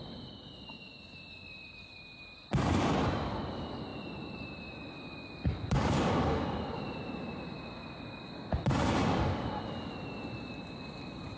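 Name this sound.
fireworks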